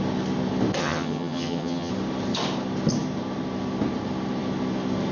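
Cardboard box and styrofoam packing pieces being handled and shifted, giving a few short scrapes and rustles over a steady low hum.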